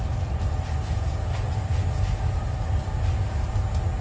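Steady low rumble and hum of commercial kitchen machinery, with a few faint ticks.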